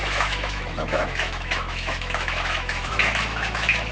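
Water and ice sloshing and rattling inside a plastic shaker cup shaken by hand, mixing energy-drink powder into the water.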